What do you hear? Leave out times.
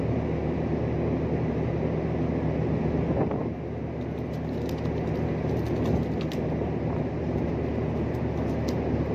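Ship's machinery droning steadily on deck: a loud, even hum with several steady low tones.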